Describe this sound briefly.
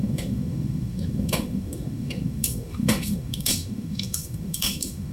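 Irregular sharp clicks and light taps of hard plastic parts of a 3D-printed figure being handled and moved, over a faint low hum.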